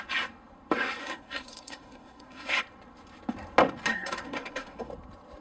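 A person climbing a wooden privacy fence: irregular scrapes, knocks and clothing rustle as gloved hands grab the top boards and the body is hauled up, with the sharpest knock about three and a half seconds in.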